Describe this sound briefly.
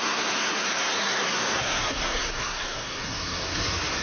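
Underground stream flowing through a cave passage: a steady rushing of water that becomes heavier.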